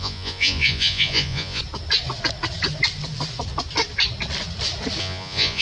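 A quick, irregular run of short, sharp clucking chirps from an animal, several a second.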